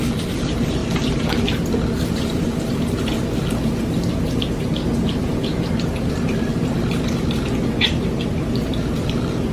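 Soft wet sounds of coconut-oiled hands rubbing together and patting over the face: scattered small ticks and smacks, one a little louder near the end, over a steady low room hum.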